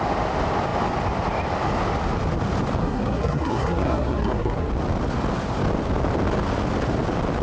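Strong wind buffeting the microphone: a loud, steady rush of noise, heaviest in the low end.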